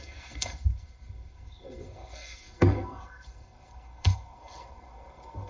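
Light clicks and knocks of small objects being handled and set down on a tabletop, four or so spread over several seconds, the sharpest about two and a half seconds in, over quiet room tone.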